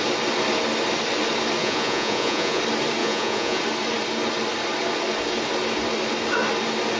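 Steady hiss of an aluminium steamer pot already hot and steaming on the stove, with a faint low hum under it. A brief small sound about six and a half seconds in.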